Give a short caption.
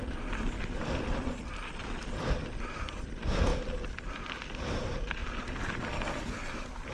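Mountain bike being ridden over a dirt trail.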